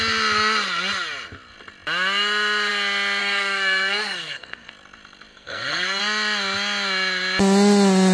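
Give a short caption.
Husqvarna 545 two-stroke chainsaw cutting into a beech trunk for a Danish pie felling cut. It runs in several bursts at full throttle, its pitch sagging as the chain loads in the wood and rising again as it frees.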